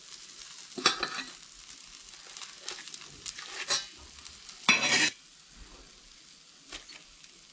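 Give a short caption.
Mackerel pieces sizzling in oil on a hot iron griddle over a wood fire. A metal spatula scrapes and clinks against the griddle now and then as the fried pieces are lifted off, the loudest scrape coming late on.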